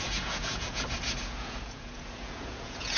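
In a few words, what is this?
wiping cloth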